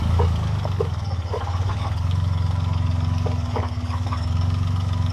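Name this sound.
car engine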